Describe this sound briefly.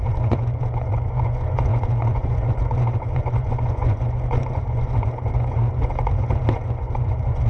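Steady low rumble of bicycle tyres rolling over a brick-paved street, the vibration carried through the handlebar mount into the camera.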